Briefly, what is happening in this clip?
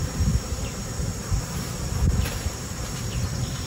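Insects buzzing and chirring steadily around an open beehive.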